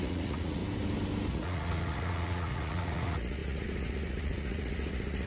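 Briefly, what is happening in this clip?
Motor-driven pump running steadily with a strong low hum while pumping ballast fluid into a tractor tire; the hum changes abruptly several times.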